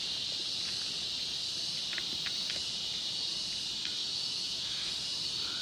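Steady high-pitched drone of a rainforest insect chorus, with a few faint ticks between about two and four seconds in.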